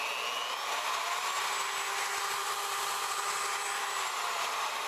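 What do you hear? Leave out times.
Milwaukee 4204-1 magnetic drill press motor running free, its speed changed with a screwdriver at the exposed speed potentiometer because the speed dial has broken off.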